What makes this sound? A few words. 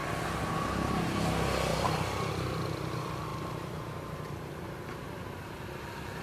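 motor vehicle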